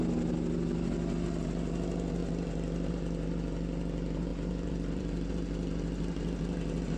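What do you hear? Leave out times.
Kawasaki 750 four-cylinder motorcycle engine idling steadily through a carbon-fibre end can, its carburettors re-jetted with larger 42 pilot jets.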